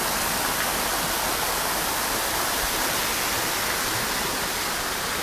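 Steady, even hiss of background noise, with no distinct events and no speech.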